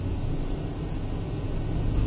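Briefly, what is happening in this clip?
Car interior noise while driving: a steady low rumble of engine and road, with a few faint clicks.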